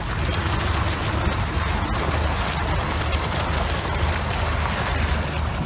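Water gushing and splashing into a small pool, a steady hiss that starts just after the beginning and eases off near the end.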